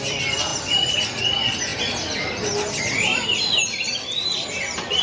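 A dense chorus of many small caged songbirds chirping and twittering at once: short, high calls overlapping without pause, over a low murmur of voices from the crowd.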